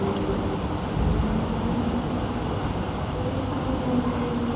Rummelsburg, Berlin, Germany - Brown coal barges unloading, Heizkraftwerk Klingenberg
Brown coal arriving from opencast mines by barge is unloaded by huge grabbers on cranes that swing their load in a graceful arc to dump it on the vast coal stores. The thundering of the grabber into the barge is accompanied by the sounds of water pouring into the canal and heavy traffic in this bleak, but impressive, industrial area.
16 March 2012